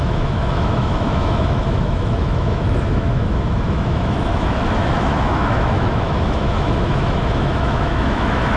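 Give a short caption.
Steady wind rush and tyre noise from a road bike riding at about 20 mph.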